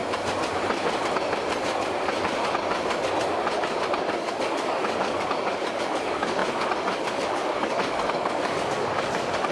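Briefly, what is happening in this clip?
Diesel locomotive of an express passenger train passing close by.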